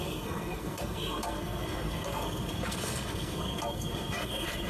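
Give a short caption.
Busy street noise.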